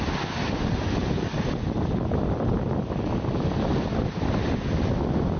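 Small sea waves breaking and washing up a sandy shore, with wind buffeting the microphone in a steady low rumble.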